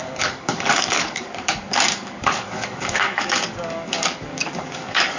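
Colored pencils clicking and clattering against one another, in irregular sharp clicks a few times a second, as someone rummages through a set to pick one out.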